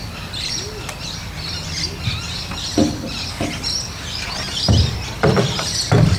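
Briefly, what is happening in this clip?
Birds chirping, with a few dull knocks as a portable air compressor is handled and set down in a boat.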